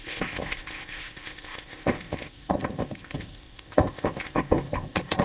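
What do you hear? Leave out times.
Kitchen knife cutting raw bacon on a wooden cutting board.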